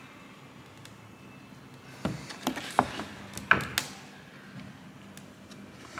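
A flat-bladed screwdriver prying the lens clips of a plastic Nissan NP300 headlight housing: a run of sharp plastic clicks and knocks about two to four seconds in, and another near the end.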